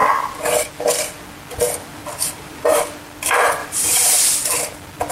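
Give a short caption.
Wooden spatula stirring whole spices (coriander, cumin and fennel seeds) around a dry flat iron pan, dry-roasting them: faint, irregular taps and short scrapes of wood on metal, with a few longer scrapes.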